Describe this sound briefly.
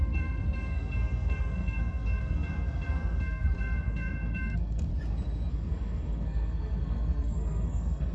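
Train passing.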